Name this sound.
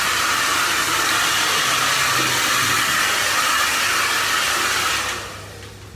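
hair dryer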